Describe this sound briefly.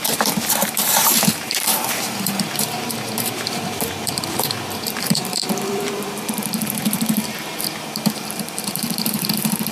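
Scattered light clicks and taps of hands handling a Panasonic EZ75A7 impact driver's plastic housing.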